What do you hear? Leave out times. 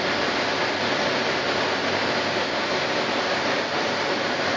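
HB30K superfinishing tool head working the surface of a turning steel screw-pump rotor on a machine tool: a loud, steady, even machining noise with no breaks.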